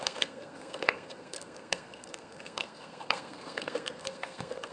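Adhesive tape runner (Stampin' Up Flink und Fest Plus) laying adhesive onto card stock, heard as light, irregular clicks and ticks.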